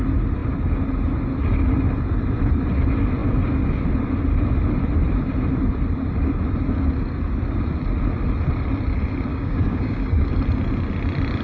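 Motorcycle ridden at a steady speed: a steady low rumble of engine and wind noise.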